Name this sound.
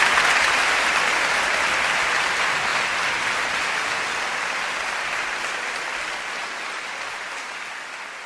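applause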